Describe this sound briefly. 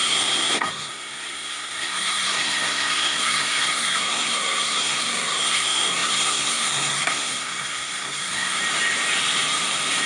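Sawmill band saw running and cutting wooden planks: a loud, steady high whine over a hiss.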